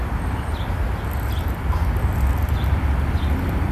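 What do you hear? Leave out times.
A small bird chirping repeatedly.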